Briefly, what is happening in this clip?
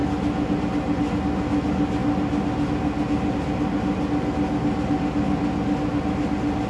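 Steady mechanical hum with two constant pitched tones over an even hiss, unchanging throughout.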